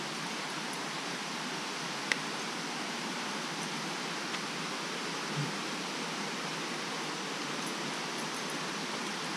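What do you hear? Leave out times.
Steady rushing of a river and its waterfall, an even hiss of water with a few faint taps over it.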